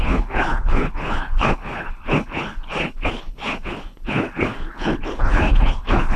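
Fingers rubbing and kneading the ear of a KU100 binaural dummy-head microphone for ear-massage ASMR: an uneven run of soft rubbing and brushing strokes, several a second.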